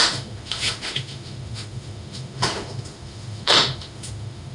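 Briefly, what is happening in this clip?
Scattered crinkles and clicks from a paper yeast packet being handled, with a few sharper knocks or clinks on the tabletop things.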